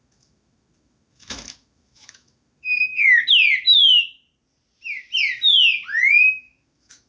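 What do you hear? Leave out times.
Caged green-winged saltator (trinca-ferro) singing two short phrases of loud, clear whistled notes, each note slurring quickly downward.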